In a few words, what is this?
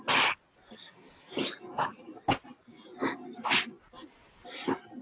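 breathing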